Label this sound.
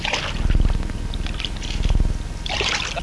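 water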